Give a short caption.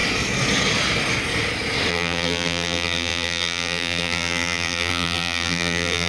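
Mecanum-wheel robot drive train driving: its electric drive motors and gearboxes give a steady high whine.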